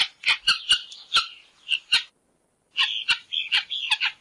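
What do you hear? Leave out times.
Helmeted guineafowl calling.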